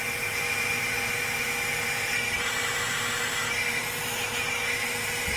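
Handheld hair dryer running steadily: a rush of air with a high motor whine, drying a section of hair wound on a round brush.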